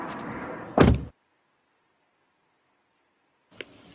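A car door shutting with a heavy thunk about a second in, over a steady outdoor background noise. Faint in-cabin sounds follow near the end, with a small click.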